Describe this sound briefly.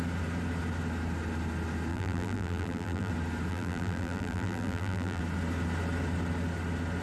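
Thiokol 1404 Imp snowcat's engine running steadily as it drives through deep snow, heard from inside the cab as a loud, even, low drone.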